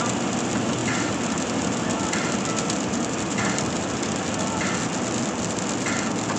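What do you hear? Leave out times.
Steady tyre and road noise on wet pavement heard inside a car cabin.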